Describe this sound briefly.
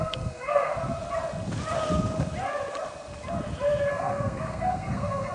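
A pack of beagles baying on the track of a freshly jumped rabbit, many short, overlapping calls running on without a break. A low rumble sits underneath.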